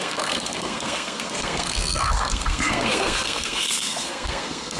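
Water splashing irregularly as a hooked shortfin eel thrashes at the surface on the fishing line.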